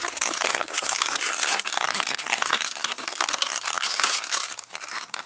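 Clear plastic toy packaging being crinkled and pulled apart by hand, a dense, crackly rustle that eases off about four and a half seconds in.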